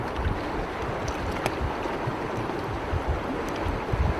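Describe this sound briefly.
Steady rush of a fast, shallow river flowing over a stony bed, with a few faint clicks.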